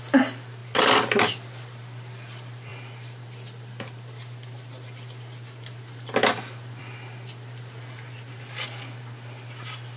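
Small handling noises of paper crafting on a wooden tabletop: a sharp knock about half a second in, followed by a short rustle of card, then another knock near the middle, over a low steady hum.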